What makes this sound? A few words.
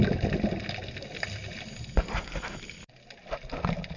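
scuba bubbles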